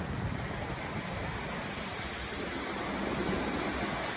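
Steady city street noise of traffic, with wind rumbling on the microphone.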